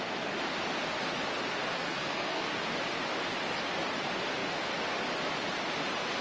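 Tvindefossen waterfall: a loud, unbroken, monotonous rush of falling water that stays even throughout.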